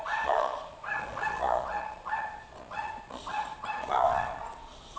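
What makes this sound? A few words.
dog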